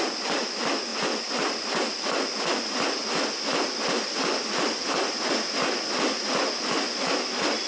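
Male riflebird's courtship display: its stiff wing feathers swish in an even rhythm, about three a second.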